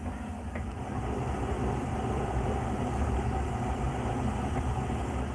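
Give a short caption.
1874 Lidgerwood two-cylinder single-drum steam hoist running steadily under steam, its engine clattering with a constant hiss of escaping steam.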